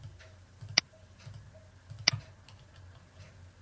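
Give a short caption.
Computer mouse and keyboard clicks: a dozen or more single sharp clicks at irregular intervals as a web form is filled in.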